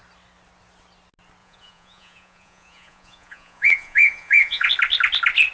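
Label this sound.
bird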